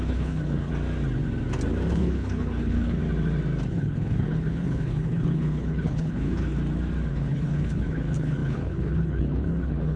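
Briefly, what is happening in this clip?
Polaris RZR Turbo S side-by-side's engine running at low revs while crawling over rocks, its note rising and falling over and over with the throttle.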